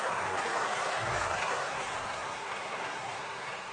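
Large audience applauding, the applause slowly dying down.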